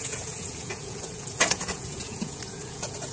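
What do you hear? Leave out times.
Sliced onions sizzling in hot oil in a frying pan.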